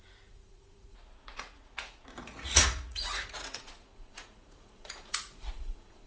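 A run of sharp clicks and knocks with a heavy thump about two and a half seconds in, then a loud click near the end as a wall light switch is pressed.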